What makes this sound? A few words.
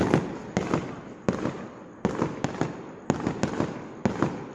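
fireworks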